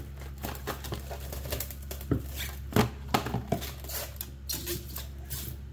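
Plastic cling wrap being pulled off its roll, torn off and stretched over a glass bowl: an irregular run of crinkling and crackling.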